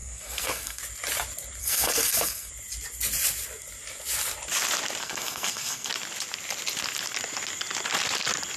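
A plastic carrier bag crinkling and rustling in irregular bursts as it is carried, with steps crunching over a debris-strewn floor.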